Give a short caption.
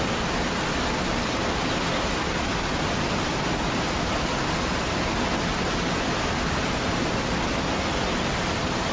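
Steady rush of a waterfall, falling water making an even, unbroken noise with no change in level.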